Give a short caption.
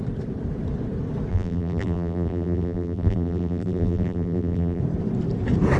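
Steady low engine rumble.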